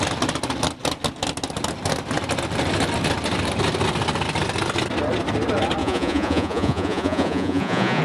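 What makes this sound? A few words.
race car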